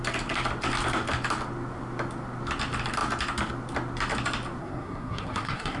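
Typing on a computer keyboard in bursts of quick keystrokes, broken by two short pauses of about a second.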